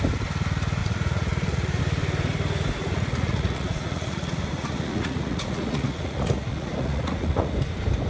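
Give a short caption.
Cub Cadet XT riding lawn tractor's engine running as the tractor drives away, with a few sharp clicks along the way.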